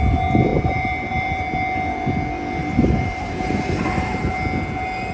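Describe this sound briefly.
Level-crossing warning alarm sounding steadily over the rumble of a Sotetsu 21000 series electric train.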